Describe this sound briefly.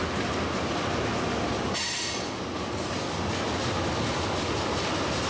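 Loaded ethanol tank cars of a freight train rolling past close by: a steady, loud rumble and clatter of steel wheels on the rails.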